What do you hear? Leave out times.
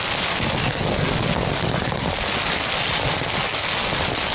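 Heavy rain pouring down in a storm squall: a steady, dense hiss of rain with pattering drops.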